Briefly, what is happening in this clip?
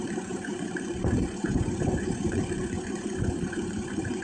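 Toyota LandCruiser Troop Carrier engine idling while bogged, with irregular low bubbling and gurgling from its exhaust pipe submerged in the puddle.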